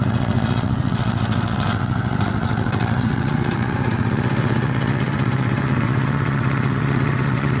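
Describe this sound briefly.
Wood-Mizer LX150 portable bandsaw mill running, its engine driving the band blade through a red oak log.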